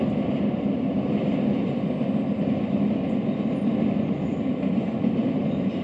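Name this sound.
train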